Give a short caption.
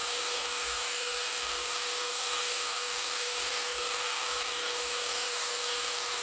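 Electric finger sander (narrow belt sander) running steadily, its belt sanding the carved wood surface with a rasping hiss over a steady motor hum.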